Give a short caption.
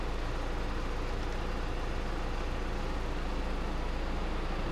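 Tractor engine running with a steady, unchanging drone.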